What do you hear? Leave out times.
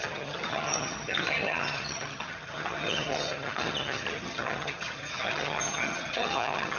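Celluloid-type table tennis balls clicking off paddles and the tabletop in quick rallies, many short irregular clicks throughout, over background chatter.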